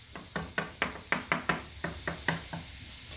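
Wooden spoon knocking rapidly against a non-stick frying pan while stirring diced onions, about six or seven taps a second. The taps stop about two-thirds of the way through.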